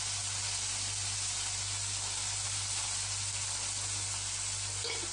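Sliced onions, green chilies and garlic sizzling steadily in hot oil in a wok, with two light knocks near the end.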